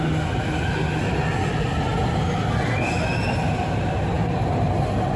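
Beijing Subway Line 6 train pulling out of the platform, a steady rumble as it gathers speed, with a brief rising wheel squeal about two and a half seconds in.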